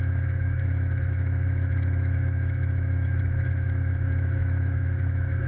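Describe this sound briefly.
Evinrude E-TEC G2 150 HO outboard, a direct-injection two-stroke V6, running steadily under way with the boat on the plane. It holds a constant engine pitch, with no revving up or down.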